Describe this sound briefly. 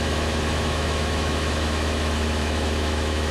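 Cessna 172 Skyhawk's piston engine and propeller droning steadily in flight, heard from inside the cabin as an even low hum.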